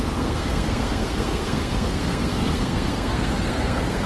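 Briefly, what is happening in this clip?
Waterfall and rapids: a steady rushing roar of white water pouring over rock ledges.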